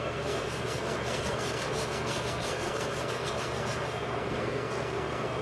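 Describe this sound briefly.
MIG welding.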